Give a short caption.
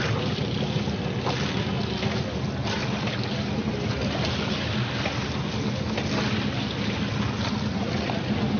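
A steady low motor drone under a noisy hiss, with scattered light clicks and clatter.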